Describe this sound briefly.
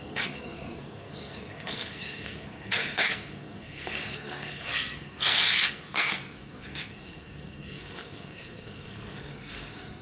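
Short scraping strokes of a flat plastic spreader working putty into the gap between a wooden door frame and a plastered wall, coming in irregular clusters with pauses between. A steady high-pitched whine runs behind them.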